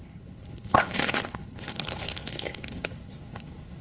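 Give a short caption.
Plastic wrapper of a chocolate bar crinkling and being torn open by hand.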